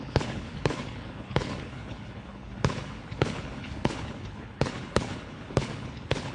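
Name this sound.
fireworks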